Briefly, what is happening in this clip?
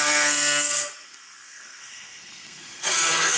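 Angle grinder cutting through the roof's metal sheeting, heard from the room below.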